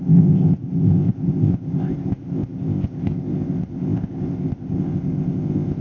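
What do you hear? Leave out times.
Jet airliner cabin noise in flight: a steady, loud, low drone of the engines and the air rushing past the fuselage.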